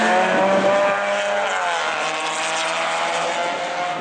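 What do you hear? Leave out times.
Several track-day cars, mostly Porsche sports cars, driving hard past one after another, their engine notes overlapping.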